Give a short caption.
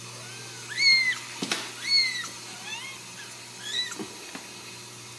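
Newborn Ragdoll kitten mewing.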